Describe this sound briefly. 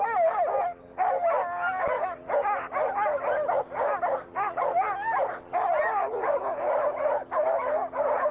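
A team of harnessed sled dogs barking and yelping nonstop, many voices overlapping, as the excited dogs wait to start a race. A steady low hum runs underneath through most of it.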